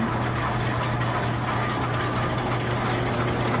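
Overhead line shafts and flat-belt pulleys running steadily, a constant low hum with a whirring spread above it and faint scattered ticks from the belts and pulleys.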